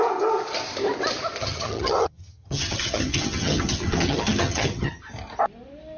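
Dogs whimpering and barking in short bursts, with a brief break about two seconds in. Near the end a long, steadily rising cry begins.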